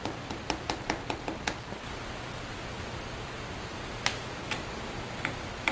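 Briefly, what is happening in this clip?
Screwdriver tapping on the contact-breaker points of a 1980 Honda ATC 110, nudging the loosened plate to close up the point gap.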